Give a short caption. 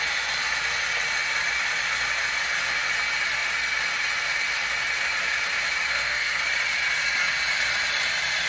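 Option-O Lagom P64 flat-burr grinder with SSP Unimodal burrs grinding espresso beans.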